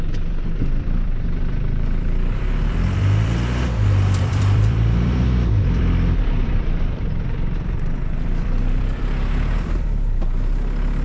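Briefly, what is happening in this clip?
A vehicle's engine running as it moves slowly, heard from inside the cab.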